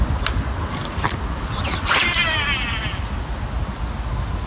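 A cast with a baitcasting reel: a couple of sharp clicks, then about two seconds in the swish of the rod and the reel's spool whirring for under a second as the line pays out, and a few faint clicks near the end. The reel is newly bought and not yet tuned to its best.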